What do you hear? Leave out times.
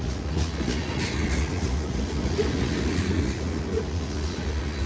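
A BNSF mixed freight train's cars (covered hoppers, gondolas and tank cars) rolling past close by.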